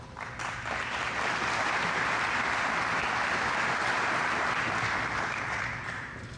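Audience applauding to welcome a newly introduced speaker, starting about half a second in and fading away near the end.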